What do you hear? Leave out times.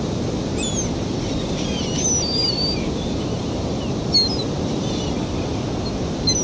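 Gulls calling again and again with short, high cries.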